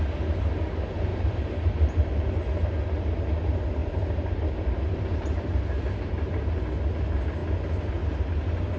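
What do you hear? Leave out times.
Norfolk Southern freight train's cars rolling past: a steady, unbroken low rumble of wheels on rail.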